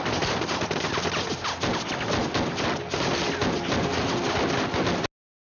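Dense small-arms battle gunfire: rapid, overlapping rifle and pistol shots in a continuous fusillade, cutting off abruptly near the end.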